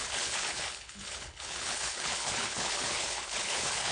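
Thin plastic mailing bag crinkling and rustling irregularly as it is handled and cut open with scissors.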